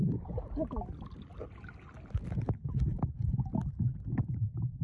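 Muffled underwater sound of a snorkeler swimming right beside the submerged camera: a low rumble of moving water with many short knocks.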